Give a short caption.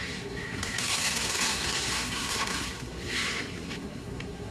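Fine white sand shaken from a small plastic packet onto a paper plate: a grainy hiss and patter mixed with the crinkle of the packet.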